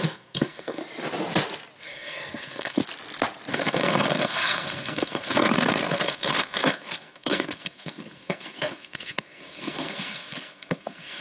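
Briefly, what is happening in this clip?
A screwdriver tearing through packing tape and cardboard on a shipping box: stretches of ripping, with sharp clicks and scrapes between them.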